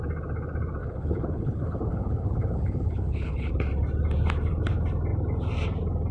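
A fishing boat's engine runs steadily underway with a continuous low drone. A few sharp knocks and short hisses come through in the second half.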